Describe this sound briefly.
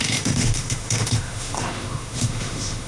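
Light clicks and taps of a circuit board and soldering iron being handled during desoldering.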